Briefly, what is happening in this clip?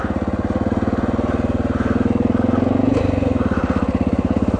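Dual-sport motorcycle engine running at low revs as the bike pulls away and rolls along slowly.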